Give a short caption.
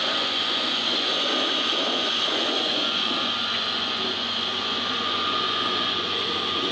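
A stainless-steel colloid mill for chili paste running under load, its electric motor and grinding rotor making a loud, steady mechanical whine while it grinds dried chilies into paste.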